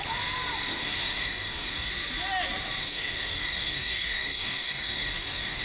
Mendělejevova, Ústí nad Labem-město-Ústí nad Labem-centrum, Czechia - construction work
A short recording with a microphone i made.
Severozápad, Česko, 26 November 2019